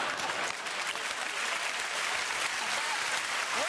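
Studio audience applauding, a dense, even clatter of clapping.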